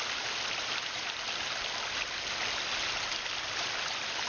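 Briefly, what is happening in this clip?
Garden pond waterfall splashing steadily into a koi pond, an even rushing of water that does not change.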